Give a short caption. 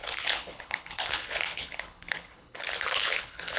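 Foil wrapper of a Pokémon TCG booster pack crinkling in repeated bursts as hands work at tearing open a stubborn pack.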